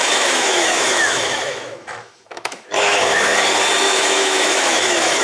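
Two Festool Kapex mitre saws, a KS 60 and a KS 120, running together at no load; both triggers are released about half a second in and the motors wind down with a falling whine to a stop, then both are started again about two and a half seconds in and wind down once more near the end. It is a run-down comparison, and to the owner the two come to a halt with no difference at all.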